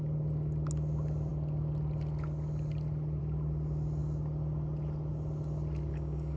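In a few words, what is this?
motorboat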